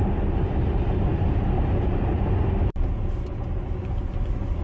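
Steady road and tyre rumble with wind noise inside an electric car's cabin at highway speed, with no engine note. It breaks off for an instant about three seconds in.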